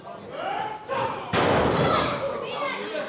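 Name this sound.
wrestling ring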